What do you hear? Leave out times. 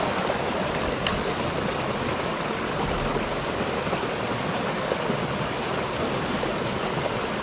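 Shallow river rushing steadily over stones.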